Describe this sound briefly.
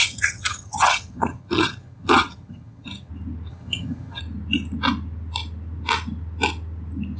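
Close-up chewing.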